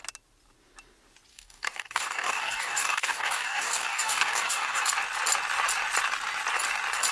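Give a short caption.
Hand-cranked coffee grinder being handled, with scattered metal clinks and taps.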